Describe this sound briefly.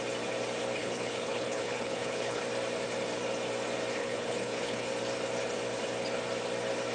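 Aquarium pump and water circulation running steadily: a constant hum with a hiss of moving water, unchanging throughout.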